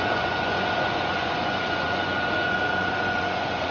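Heavy truck engine idling steadily, with a steady high whine held over the engine noise.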